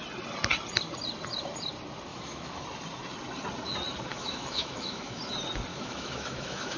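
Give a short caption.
Water rushing steadily out of a small channel outlet.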